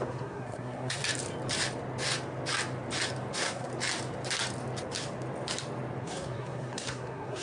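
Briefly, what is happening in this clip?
Kitchen knife cutting a flounder fillet into pieces on a wooden cutting board.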